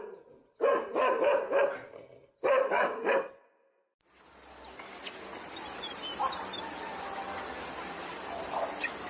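Dog barking in quick runs of several barks, stopping about three seconds in. About a second later, a steady hiss with a thin high whine takes over.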